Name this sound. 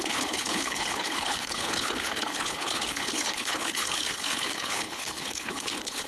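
push toy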